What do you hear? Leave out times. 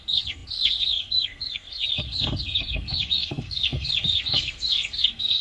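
Chicks peeping continuously: a rapid stream of short, high-pitched, falling cheeps, with occasional low clucks from hens beneath.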